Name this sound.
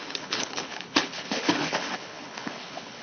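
tissue paper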